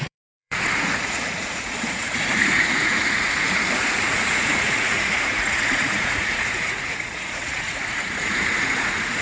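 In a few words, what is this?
waves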